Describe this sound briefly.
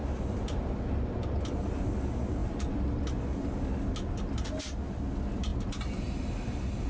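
ChS200 electric locomotive running, heard from its cab: a steady low rumble of the running gear with scattered sharp clicks.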